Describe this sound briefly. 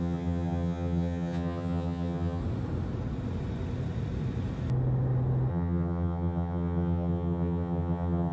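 Cabin noise of a Dornier 228's twin Honeywell TPE331 turboprops: a steady low propeller hum over a dense engine and airflow rush.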